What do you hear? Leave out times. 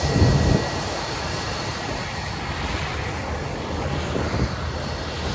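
A narrowbody airliner's twin jet engines running at low taxi power.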